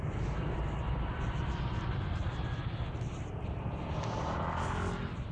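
Steady low rumble of wind and road noise from riding a Honda Click 125i scooter, with its single-cylinder engine running underneath. A brief brighter rise in the noise comes near the end.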